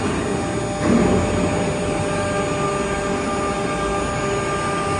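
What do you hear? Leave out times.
9 kW HQD air-cooled spindle of a CNC router running with a steady whine made of several tones over a rushing noise as its bit routes a board.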